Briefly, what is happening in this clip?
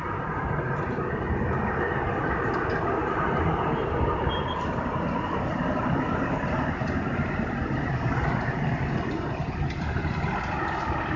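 Compact tractor engine running steadily while it pushes a HOAF Weedstar 100 gas-fired weed burner along the pavement, the burner alight.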